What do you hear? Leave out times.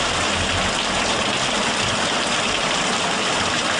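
Machete chopping through strips of T-shirt cloth on a wooden block, giving a few soft knocks over a steady rushing noise.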